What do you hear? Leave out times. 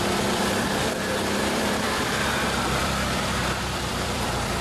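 Auto-rickshaw engine running as the three-wheeler drives along, heard from inside its open cabin, over a steady hiss of road and wind noise.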